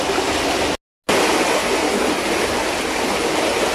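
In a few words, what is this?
river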